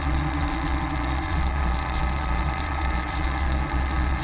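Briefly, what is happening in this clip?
Align T-Rex 550E electric radio-controlled helicopter in flight, heard from its onboard camera: a steady motor and drive whine made of several held tones, its pitch shifting slightly a few times.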